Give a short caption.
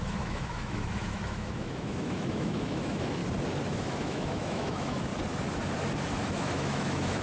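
Motorboat engine running steadily underway, with wind and water noise over it.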